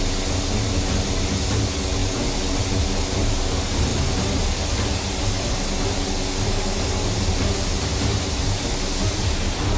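TAI Hürkuş trainer's Pratt & Whitney PT6A turboprop engine running on the ground with the propeller turning: a loud, steady drone with a rushing hiss. A high whine falls in pitch near the end.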